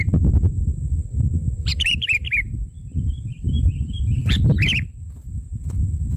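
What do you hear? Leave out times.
Sooty-headed bulbuls chattering in bursts of rapid chirping notes.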